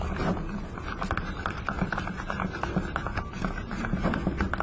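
Small 2.5 mm wood screw being turned in by hand with a screwdriver through a fibreboard plate into a 2 mm pilot hole, a tight fit. It gives faint, irregular little clicks and ticks as it turns.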